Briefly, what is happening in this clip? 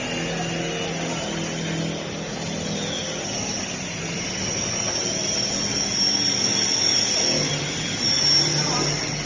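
Vehicle assembly-shop ambience: indistinct workers' voices over machinery noise.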